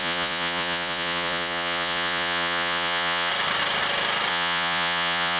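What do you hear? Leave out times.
Briggs & Stratton Intek OHV lawn-tractor engine running, first at a slow idle with distinct even firing pulses.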